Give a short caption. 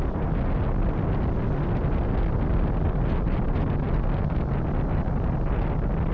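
Wind buffeting the microphone over a steady low rumble from a moving vehicle, unbroken throughout.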